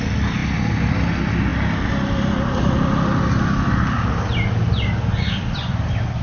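Steady low outdoor rumble. About four and a half seconds in, a small bird gives four short chirps, each falling in pitch.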